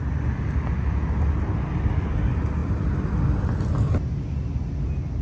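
A car driving along a residential street, a steady low rush of engine and tyre noise that swells slightly mid-way.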